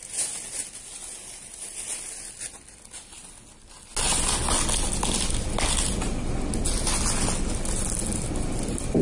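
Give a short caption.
A plastic bag crinkles and rustles as it is handled and torn open, after a few light clicks of bamboo satay skewers on a plate.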